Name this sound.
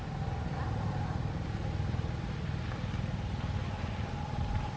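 motor vehicle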